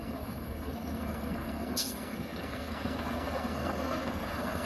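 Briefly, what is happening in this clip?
Crawler bulldozer at work.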